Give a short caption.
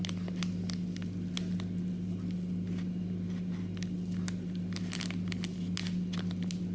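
Steady low hum with scattered faint clicks and rustles of small materials being handled: CDC and partridge fibres being pressed and folded in a foam block clip.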